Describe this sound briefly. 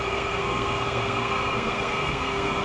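Steady mechanical hum of a room air conditioner: an even rushing noise with a few constant tones, unchanging throughout.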